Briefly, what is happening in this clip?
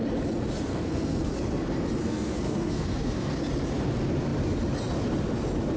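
BNSF double-stack container freight train passing steadily, its wheels running on the rails as car after car goes by.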